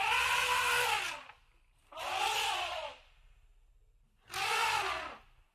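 Elephant trumpeting: three loud calls, each about a second long and rising then falling in pitch, coming every two and a half seconds or so.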